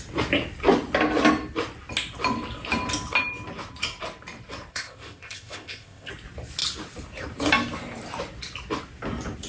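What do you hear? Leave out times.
Two people eating a chicken stir-fry at close range: chopsticks and spoons clicking against bowls and a pan, with chewing and lip-smacking mouth sounds.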